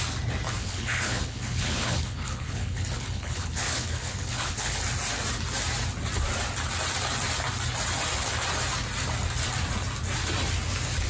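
Infants fussing and cooing softly, over a steady low hum.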